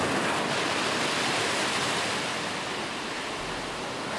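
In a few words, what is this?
ocean waves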